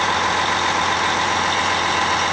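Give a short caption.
600 HP John Deere diesel engine of a hydrostatically driven boom pump truck running at a steady speed, with a thin steady whine over the engine's hum.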